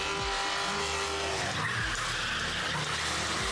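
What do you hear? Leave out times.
Drift cars at full lock in a tyre-smoke drift: engines revving up and down over and over as the throttle is worked, with tyres screeching as they slide.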